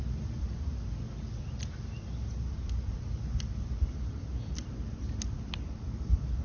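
Kitchen scissors snipping through green onion stalks: about six short, sharp snips at uneven intervals, most of them in the second half. A steady low rumble runs underneath.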